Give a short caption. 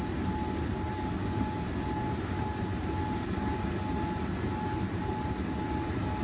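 Jet airliner cabin noise heard at a window seat during the climb: a steady low rush of engine and airflow, with a thin constant whine above it.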